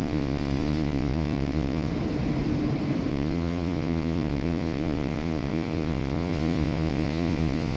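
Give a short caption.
Interior running noise of a Korail Seoul Line 3 electric subway train, set 395, at a steady speed: a constant rumble of wheels on rails with a steady low hum.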